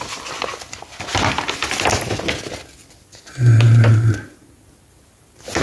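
Paper pages of a kit instruction booklet rustling and crinkling as they are handled and turned. About halfway through comes a brief low vocal sound, under a second long.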